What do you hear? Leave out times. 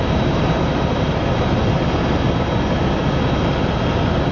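Helicopter in steady cruise heard from inside the cabin: a constant drone of engine and rotor with steady high-pitched whine tones over it.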